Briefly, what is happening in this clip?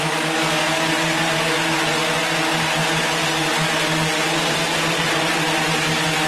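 Multirotor drone hovering, its spinning propellers giving a steady, even hum of several held pitches.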